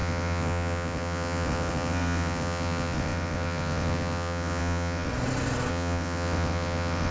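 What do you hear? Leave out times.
Snowmobile engine running steadily under way, heard from on board the sled.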